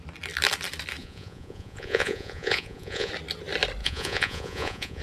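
Crunching bite into a thin-crust pizza, then chewing of the crispy crust. A cluster of crunches comes about half a second to a second in, followed by more irregular crunches as it is chewed.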